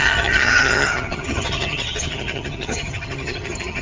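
A baby monkey and a small dog tussling on concrete: soft scuffling and panting. The tail of a rooster's crow trails off in the first second.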